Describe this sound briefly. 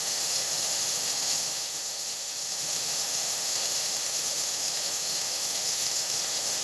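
Whirlpool top-load washing machine filling: water pours into the tub in a steady rush.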